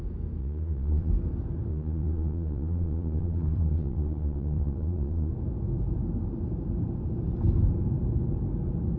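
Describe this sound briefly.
Car road noise on an elevated expressway: a steady low rumble of tyres on the road.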